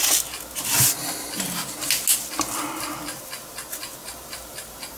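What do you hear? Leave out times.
Small metal lighter parts handled in the fingers: scattered faint clicks, taps and rubs as the unscrewed valve assembly and the butane tank are turned over and set down.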